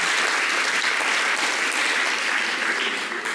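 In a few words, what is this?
audience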